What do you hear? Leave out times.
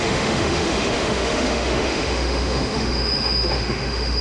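Sleeper train hauled by DE10 diesel-hydraulic locomotives passing close by as it runs into a station. The locomotives' engine rumble comes first.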